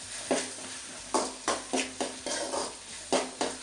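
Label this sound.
spatula stirring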